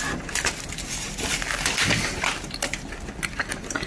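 Light rustling and scattered small clicks from handling a burger over its paper wrapper and a steel tray.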